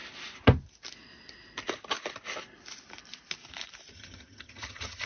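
Small plastic bag of black salt crinkling faintly as it is handled in the fingers, with one dull thump a little under a second in.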